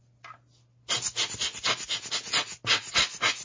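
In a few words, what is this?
rubbing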